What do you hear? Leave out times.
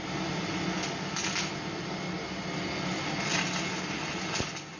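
Stick-welding arc powered by a homemade half-bridge resonant welding inverter: a steady crackling hiss with sharp pops, broken off and struck again several times, over a steady hum.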